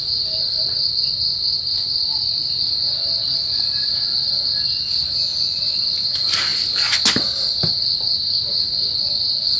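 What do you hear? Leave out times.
Steady, high-pitched insect trill.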